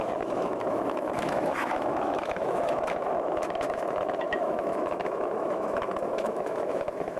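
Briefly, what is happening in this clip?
Skateboard wheels rolling over street paving, a continuous rough roll with a few clicks.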